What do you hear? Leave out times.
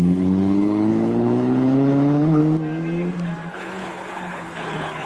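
Škoda Octavia RS engine pulling hard out of a hairpin.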